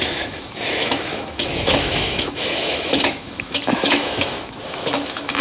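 Irregular clicks and clunks of metal parts being handled on a moped in a workshop, with the engine not running.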